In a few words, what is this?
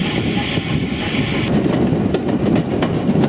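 steam locomotive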